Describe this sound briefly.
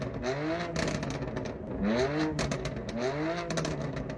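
BMW M4 (F82)'s twin-turbo straight-six being revved while the car stands still.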